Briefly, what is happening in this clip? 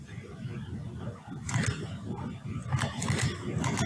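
Computer mouse clicking, faint.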